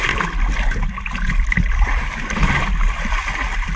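River water sloshing and gurgling into a plastic tub as it is dipped over the side of a boat and filled.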